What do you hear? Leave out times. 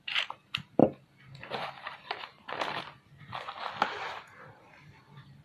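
Handling noise as objects are moved about on newspaper: rustling and crunching in several bursts.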